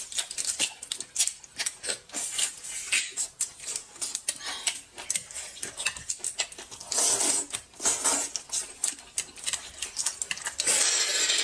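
Close-up eating sounds: fast irregular clicks and smacks of chewing and utensils, with two short louder noisy bursts about 7.5 and 10.9 seconds in.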